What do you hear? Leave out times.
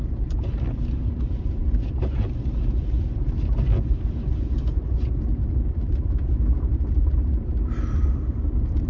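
Steady low rumble of a car driving at road speed, tyre and engine noise heard inside the cabin.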